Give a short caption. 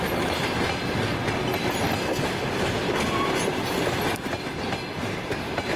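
Russian long-distance passenger coaches rolling steadily past, their wheels running on the rails.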